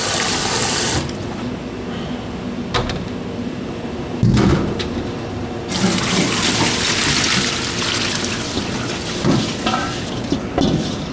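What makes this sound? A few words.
kitchen tap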